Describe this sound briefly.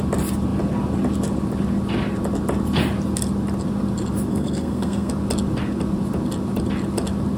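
Paper Mate InkJoy ballpoint pen writing on a paper worksheet: faint, irregular scratching strokes of handwriting over a steady low hum.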